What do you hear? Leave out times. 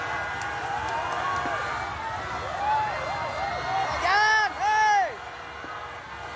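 Crowd of Persib football supporters chanting over a continuous crowd din, with short bursts of loud shouted syllables in unison.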